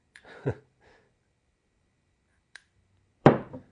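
Metal clinks and knocks of short copper tubes and a neodymium magnet ball being handled and set down on the workbench: a small click and dull knock early on, a sharp ping with a brief high ring near three seconds, and a louder knock with a short ring just before the end.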